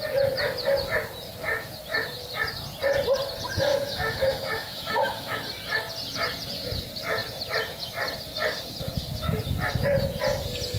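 An animal calling over and over in a quick regular rhythm, about three calls a second, with a low rumble rising near the end.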